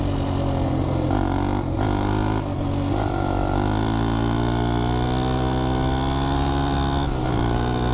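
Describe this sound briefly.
Suzuki LT-Z400 quad's liquid-cooled single-cylinder four-stroke engine pulling hard under load while riding.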